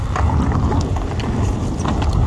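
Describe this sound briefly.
Roller skate wheels rolling over rough pavement: a steady low rumble with scattered sharp clicks.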